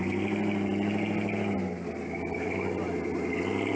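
Rock-crawling Jeep's engine revving under load as it climbs a steep rock ledge, the revs rising at first, dropping about two seconds in and rising again near the end.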